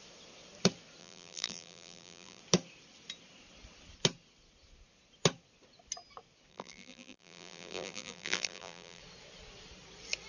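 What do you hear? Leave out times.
Kitchen scissors snipping through a large river fish (vaalai meen).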